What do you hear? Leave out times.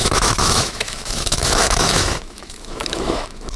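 Close-up crunching bites into chunks of compacted, refrozen powdery ice, with a crumbly crackle as the ice breaks apart.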